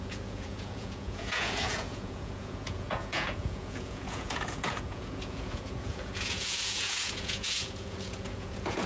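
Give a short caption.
Restaurant kitchen work: scattered knocks and clatters of a knife, metal tray and cutting board as a chef cuts and lays out pieces of fish, over a steady low kitchen hum.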